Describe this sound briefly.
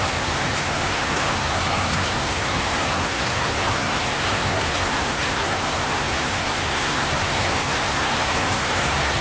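Steady rain: an even hiss with scattered small ticks of individual drops.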